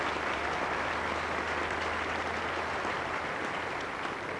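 Cricket crowd applauding a batsman reaching his fifty: steady massed clapping from a large stadium crowd, easing slightly near the end.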